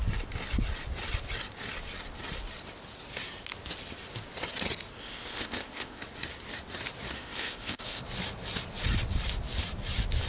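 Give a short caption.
A wooden rabbit stick (primitive throw stick) rasping as it is drawn back and forth across a flat stone in quick repeated strokes. The stone is scoring its edges with small grooves and smoothing off snags.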